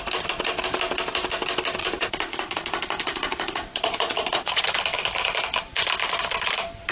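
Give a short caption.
Gamebooster G918 Fire Storm mechanical keyboard with linear red switches, typed on rapidly: a dense stream of keystroke clacks with a few short breaks.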